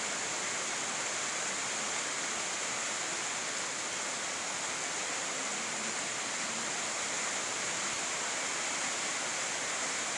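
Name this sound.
rain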